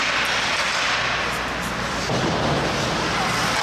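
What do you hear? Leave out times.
Ice hockey rink noise during play: an even wash of skating, stick and spectator sound echoing in the arena.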